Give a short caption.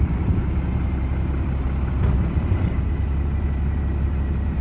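Engine of a 1991 International 7100 dump truck running while its hydraulic hoist lifts the dump bed.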